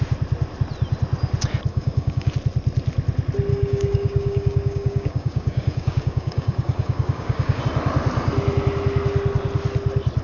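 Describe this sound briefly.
Honda C50 single-cylinder four-stroke moped engine idling with a fast, even putter.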